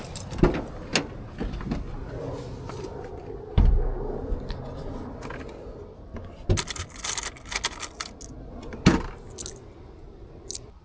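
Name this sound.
tool handling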